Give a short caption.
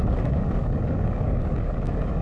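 Rocket engines at liftoff.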